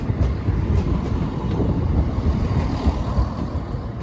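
Class 170 Turbostar diesel multiple unit passing close by, a loud steady rumble of wheels on rail and underfloor diesel engines.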